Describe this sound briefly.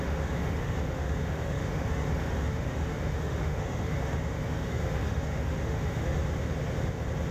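Passenger ferry KM. Barcelona IIIA under way at about 18 knots: its engines give a steady, deep drone, with the rush of its wake along the hull.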